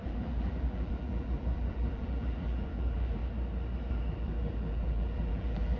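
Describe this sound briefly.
Tokyo Metro 16000 series subway train running through a tunnel, heard from inside the front cab.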